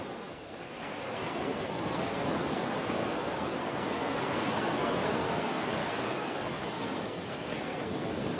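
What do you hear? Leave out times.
Small waves washing onto a sandy beach.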